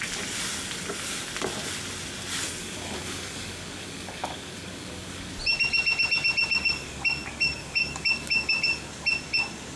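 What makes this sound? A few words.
frying food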